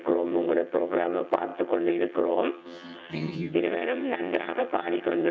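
A caller's voice coming through a telephone line, speaking in a continuous stream; it sounds thin, with no treble, as phone audio does.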